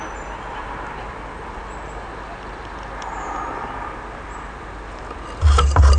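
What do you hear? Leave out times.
Steady rumble of distant road traffic with faint, scattered high bird chirps. Late on comes one loud low thump with a few sharp clicks.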